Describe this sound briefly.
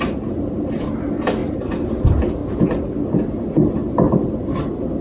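Light, irregular clicks and knocks of flat-pack desk parts being handled and fitted together.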